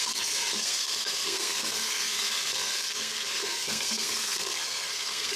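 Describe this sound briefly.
Beef pieces sizzling in hot oil in a metal pot as they are stirred and fried, with a metal spatula clicking and scraping against the pot now and then.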